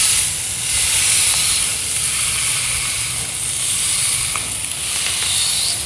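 Thick tomahawk steak sizzling as it sears on grill grates directly over hot charcoal, pressed down onto the grates. The sizzle is a steady hiss that swells and eases.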